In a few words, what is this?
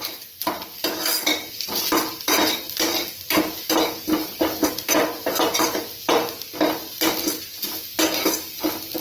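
stirring pan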